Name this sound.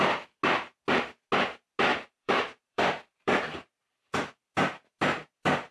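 banging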